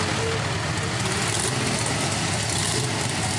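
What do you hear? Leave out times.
Engines of the pulling truck and nearby tractor idling with a steady low rumble.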